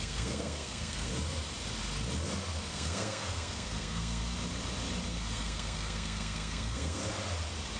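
1991 Rover Mini Cooper's A-series four-cylinder engine running just after starting from cold after a week standing, its speed rising and falling.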